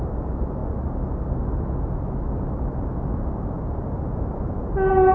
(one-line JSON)
{"title": "Umeå. Gammlia, Sirens test - Sirens test", "date": "2011-12-05 14:59:00", "description": "Sirens test. Emergency horns testing takes place every three months in the city on the first Monday of the month at 3pm. Stereo recording with Rode NT4.", "latitude": "63.83", "longitude": "20.29", "altitude": "64", "timezone": "Europe/Stockholm"}